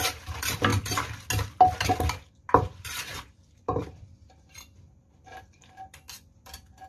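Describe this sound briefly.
Wooden pestle knocking in a clay mortar while a metal spoon scrapes and turns the som tam dressing.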